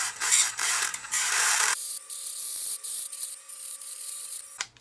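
Dremel rotary tool grinding the clipped edges of an aluminum servo mount smooth in short, stuttering passes. It then spins freely with a steady whine for a few seconds and switches off near the end.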